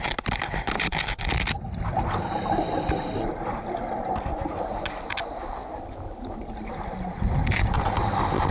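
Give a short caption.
An octopus's arms and suckers gripping and working over a GoPro's underwater housing: irregular knocks, clicks and scrapes against the case, with a steadier water noise in the quieter stretch between.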